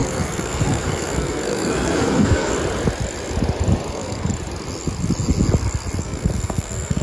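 Spinning reel's drag paying out line under a running fish, over a steady rumble of surf and wind buffeting the microphone.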